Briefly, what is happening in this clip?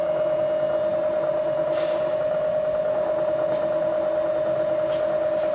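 Bridgeport/Hardinge Series I CNC knee mill running with a steady high whine while its X-axis servo jogs the table along the ball screw, adding a lower hum in two stretches. A few light clicks from the control's buttons.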